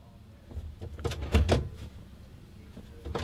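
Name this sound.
gear shifter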